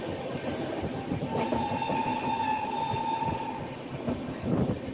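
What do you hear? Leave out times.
Moving passenger train heard from an open coach doorway: steady running noise of the coach wheels on the rails.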